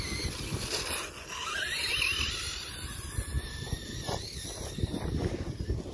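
Radio-controlled paddle-tired sand buggy driving on grass some way off, its motor whining and wavering in pitch, with a rising whine as it speeds up about one and a half seconds in. Wind buffets the microphone.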